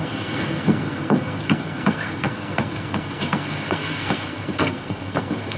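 Irregular sharp clicks and knocks of things being handled, about one every half second, the loudest about four seconds in, over a low steady hum.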